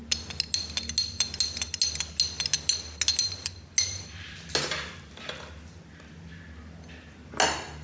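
Metal spoon stirring in a drinking glass, clinking rapidly against the glass with a bright ring for about three and a half seconds. A few softer knocks follow, then two duller knocks near the end.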